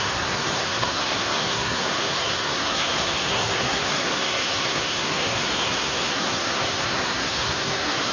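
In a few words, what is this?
flowing water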